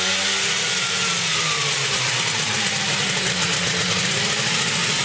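Engine of a homemade helicopter running loud and steady. Its pitch climbs over the first second, then eases down a little and holds.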